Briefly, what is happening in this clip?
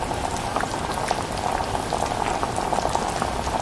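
Chilli cooking in a pan, bubbling steadily with many small pops.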